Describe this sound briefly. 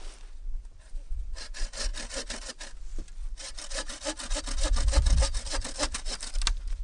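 A bow saw cutting through a fresh birch pole in fast, steady back-and-forth strokes.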